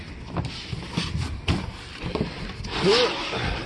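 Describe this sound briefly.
A large cardboard box being cut open with a folding knife and its flaps and lid pulled up.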